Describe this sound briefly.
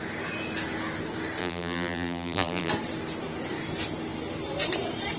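Metal kitchen utensils clinking and scraping at a steel shawarma counter.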